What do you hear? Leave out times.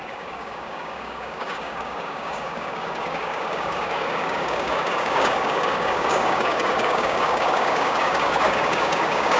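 Class 42 Warship diesel-hydraulic locomotive running slowly past with its coaches. Its twin Maybach diesel engines grow louder as it draws near, with wheels clicking over the rail joints.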